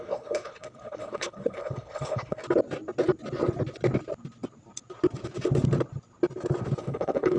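Hands fitting a loudspeaker driver into a plastic speaker housing: irregular clicks, knocks and scraping of plastic and metal parts, with sharper knocks about two seconds in and again about four seconds in.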